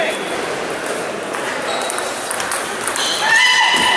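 Busy table tennis hall: a steady din of voices with scattered light clicks of celluloid balls on tables and paddles. About three seconds in, a sustained ringing tone with several pitches at once begins and becomes the loudest sound.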